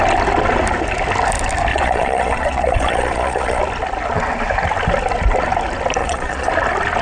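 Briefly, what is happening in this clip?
Sea water rushing and gurgling around a camera held below the surface, muffled.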